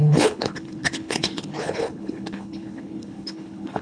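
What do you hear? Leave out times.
Close-miked eating of a marinated crab: biting, crunching and sucking on the shell and legs. Many sharp clicks and smacks come at irregular intervals.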